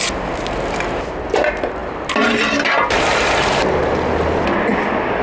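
A few short clinks and knocks of enamel dishes and a metal spoon, ringing briefly, the busiest about two to two and a half seconds in, over a steady background hiss.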